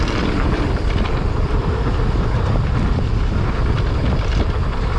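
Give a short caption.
Enduro mountain bike ridden on a dirt trail: wind buffeting the microphone over the hiss of tyres rolling on dirt and gravel, with frequent knocks and rattles from the bike.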